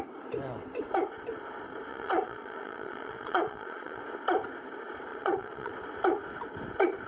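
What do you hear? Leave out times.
Recorded bird calls, a female-bird lure tape, played from a cassette through a radio-cassette player's speaker.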